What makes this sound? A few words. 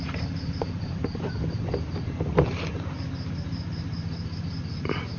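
insect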